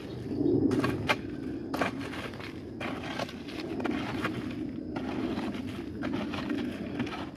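Digging into a termite mound: irregular knocks of a tool striking hard earth, with scraping and crumbling soil between them.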